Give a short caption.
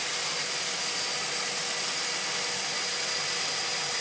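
Aircraft engines running steadily in flight: a loud, constant drone with a few steady whining tones over it.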